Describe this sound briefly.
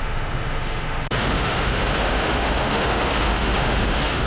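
Heavy tropical rain pouring onto a wet paved street, a dense, steady hiss.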